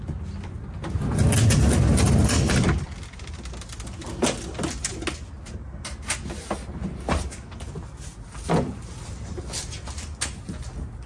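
Hard plastic boat hull scraping and knocking as it is hauled with a rope onto a pickup's tailgate and into the truck bed. There is a louder stretch of dragging and bumping about one and a half seconds in, then scattered knocks and clicks.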